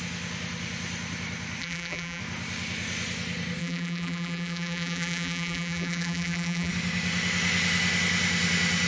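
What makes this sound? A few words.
car engine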